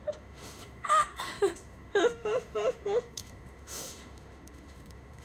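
A young woman laughing: a breathy burst a little over half a second in, then a run of about five quick pitched laughs.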